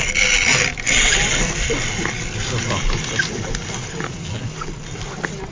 Restialp, Beiz mit Schützenübungsband
Übungsblatt zum Heranholen in der Alpbeiz in der Restialp, kein Schützen, jedoch Wanderer und .innen.
Ferden, Schweiz, July 2011